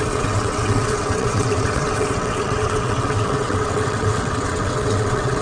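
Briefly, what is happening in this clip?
Steady rush and trickle of water from a reef aquarium's circulation and filtration, over a low, even pump hum.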